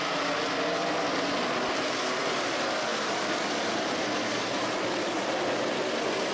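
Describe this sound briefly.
A pack of modified race cars running around a paved oval, their engines blending into one loud, steady, continuous noise.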